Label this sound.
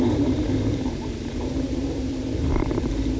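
underwater rumble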